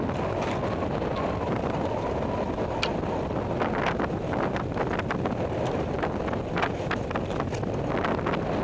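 Wind buffeting a helmet-mounted camera's microphone and tyre noise from a mountain bike descending a dirt trail at speed, with frequent sharp rattles and clacks from the bike over bumps that grow busier in the last couple of seconds.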